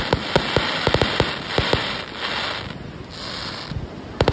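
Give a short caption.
Fireworks display.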